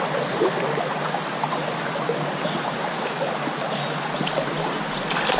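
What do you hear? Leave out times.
Shallow creek water running steadily around a wading angler.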